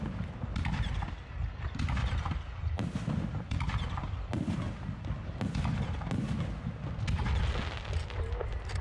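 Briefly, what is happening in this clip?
Aerial fireworks going off.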